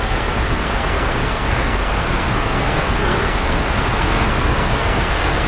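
A steady, even rushing hiss with no breaks or distinct strikes.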